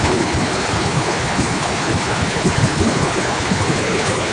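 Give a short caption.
Muddy floodwater rushing through a swollen river channel, a steady unbroken noise of moving water.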